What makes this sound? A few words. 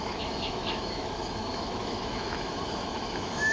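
steam whistle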